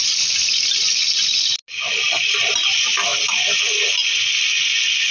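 Ginger-garlic paste sizzling in hot oil in an aluminium pressure cooker, stirred with a metal slotted spoon that scrapes and clicks against the pot. The sound breaks off for a moment about one and a half seconds in.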